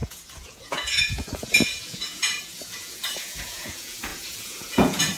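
A small dog playing with a plush toy on a hard floor: scuffling and clicking, with a few short high squeaks in the first half and a louder bump near the end.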